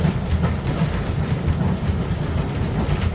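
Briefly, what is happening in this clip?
Heritage railway carriage running along the line, heard from inside: a steady low rumble with a few sharp clicks over the rail joints.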